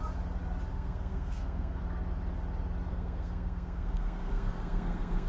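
A vehicle running: a steady low rumble with a steady hum, the deepest rumble growing stronger about four seconds in.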